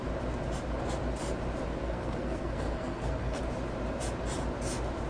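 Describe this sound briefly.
Black felt-tip permanent marker scratching on paper in short, faint strokes as letter outlines are traced, over a steady low room hum.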